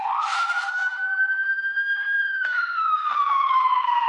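Emergency vehicle siren wailing: its pitch jumps up, holds high, then slides slowly down for about two seconds and jumps up again near the end. A brief rustle about half a second in.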